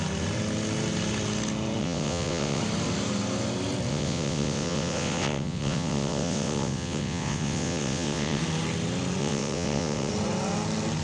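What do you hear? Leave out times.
Engines of several demolition-derby mini trucks, SUVs and vans revving up and down at once, their pitches rising and falling over each other.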